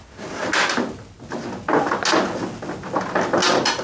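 Irregular knocks and scrapes of things being handled, about six in all, with the louder ones near the start, in the middle and near the end.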